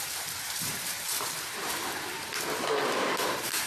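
Hot oil sizzling steadily as potato fries fry. About two and a half seconds in comes a louder rustle with a few sharp clicks as floured fries are tossed by a gloved hand on a metal tray.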